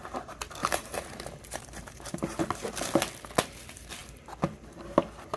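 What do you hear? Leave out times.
Clear plastic shrink-wrap being torn and peeled off a cardboard box of trading cards, crinkling and crackling irregularly throughout.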